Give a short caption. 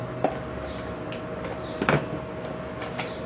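Scattered clicks and knocks of an Arge electric fan's plastic parts being handled and fitted together during reassembly.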